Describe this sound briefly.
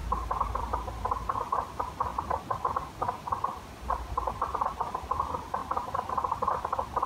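A chorus of frogs calling without pause, a dense mass of rapid pulsing calls, easing off briefly a few times.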